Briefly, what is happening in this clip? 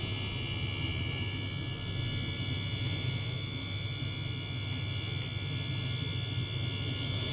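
Small electric liquid-circulation pump running steadily, a hum and buzz with several steady high whining tones above it, while it pushes water and air through a hose into the tank.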